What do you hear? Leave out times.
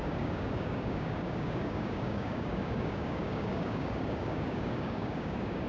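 Ocean surf breaking along the shore, a steady rush of waves.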